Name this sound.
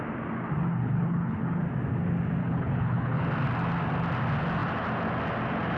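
airplane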